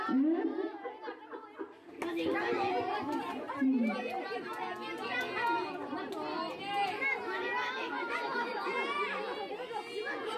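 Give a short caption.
Many children's voices chattering and calling out at once, thinning briefly a couple of times.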